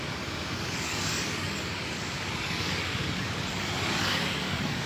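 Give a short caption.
Busy city road traffic heard from a moving motorbike: a steady mix of engines, tyres and wind, swelling a few times as vehicles pass close by.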